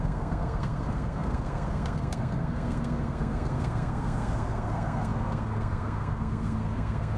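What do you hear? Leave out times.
A vehicle's engine and running noise heard from inside the cabin while creeping along in stop-and-go highway traffic: a steady low drone.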